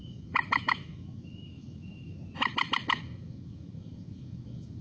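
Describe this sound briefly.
Common moorhen calling.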